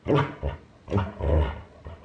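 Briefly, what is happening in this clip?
Belgian Tervuren dog "talking": a string of about six short barking vocalizations.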